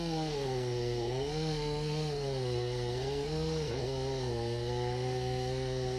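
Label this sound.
chainsaw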